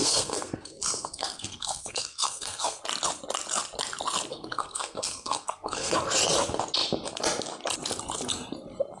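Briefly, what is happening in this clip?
Close-miked chewing of a person eating pickled trotter meat with rice by hand: a run of short, irregular clicks and mouth smacks, louder at a few moments.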